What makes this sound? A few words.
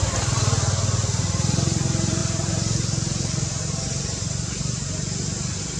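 vehicle engine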